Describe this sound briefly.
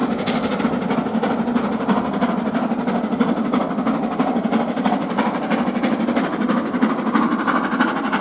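Stanier 8F 2-8-0 steam locomotive 48151 working hard at the head of its train, its exhaust beat slowly fading into the distance as the rear coaches roll past and away over the rail joints.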